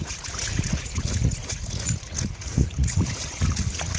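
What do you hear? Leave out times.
Wind buffeting the microphone over shallow water lapping at the shore.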